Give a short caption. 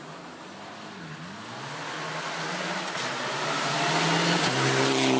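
Rally car coming flat out down a gravel forest stage, its engine note dipping and climbing through gear changes as it nears.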